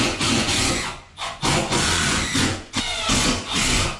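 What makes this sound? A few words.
drill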